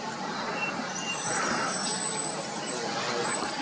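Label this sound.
forest ambience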